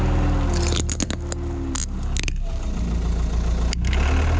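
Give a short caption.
Heavy vehicle's engine running, its pitch rising and falling, as its tyres roll over plastic toys.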